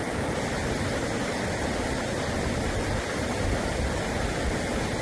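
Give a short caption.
Steady rush of running water, like a fast mountain stream or waterfall, even and unbroken throughout.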